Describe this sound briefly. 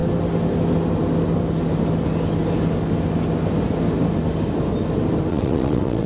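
Interior running noise of a British Rail Class 172 diesel multiple unit on the move: a steady underfloor diesel engine and transmission drone with wheel and rail rumble.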